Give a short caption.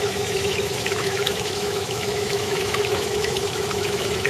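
Tap water running steadily into a plastic tub of water and splashing as a cyanotype print is rinsed in it, washing out the unused emulsion. A steady hum runs underneath.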